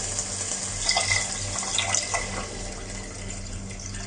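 Water poured from a plastic jug into an aluminium pressure cooker onto rice and moong dal, a steady splashing pour.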